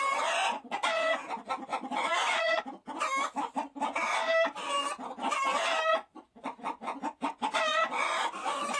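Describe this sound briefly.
Hens clucking and cackling, short calls following one another almost without a break.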